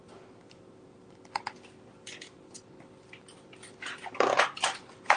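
Paper pages of a picture book rustling and crackling as they are turned and handled: scattered soft clicks, then a louder cluster of crackles about four seconds in.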